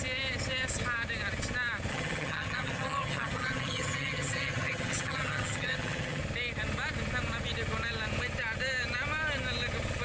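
Steady low drone of a bus engine and road noise, heard inside the moving bus's cabin under a man talking.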